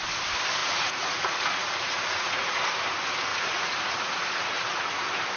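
Steady rain falling, a dense hiss of drops that fades up over the first second and then holds.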